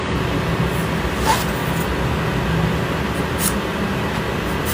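Steady low room noise with a few faint, light clicks, a little over half a second in, near the middle and near the end, as small objects are handled in the fingers.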